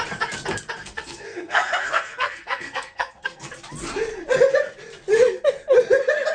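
Person laughing hard in breathy bouts, with a run of quick rhythmic 'ha-ha' pulses in the second half.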